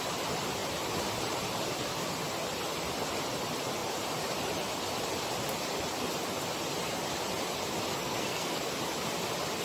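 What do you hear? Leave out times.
Loud, steady rush of a waterfall.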